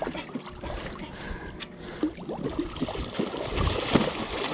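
A big jack crevalle thrashing at the surface beside the boat, with a loud splash about four seconds in, over steady wind and water noise.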